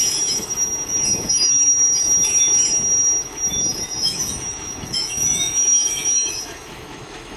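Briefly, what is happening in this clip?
Loud, steady high-pitched steel squeal from a CIE 121 class diesel locomotive rolling onto a turntable.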